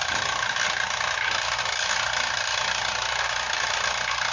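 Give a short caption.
Electric rotary-vane vacuum pump running steadily as it holds the bottle under vacuum, mixed with the buzz of a flyback-transformer high-voltage supply driving a glow discharge.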